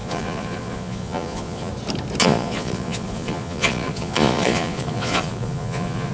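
Hager KDN463A 3-pole busbar being pushed into the quickconnect spring-clamp terminals of a row of circuit breakers: a few scattered plastic-and-metal clicks, the loudest about two seconds in and two close together about four seconds in. Under it, a faint low hum.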